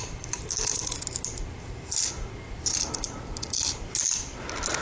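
Light metal clicks and clinks from a small aluminium pocket screwdriver and its loose bits being handled, the pieces tapping together in irregular, separate ticks.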